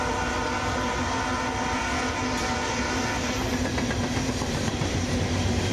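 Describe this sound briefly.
Freight cars of a CSX train rolling past on the rails, a steady rumble with a low hum and occasional sharp clicks from the wheels.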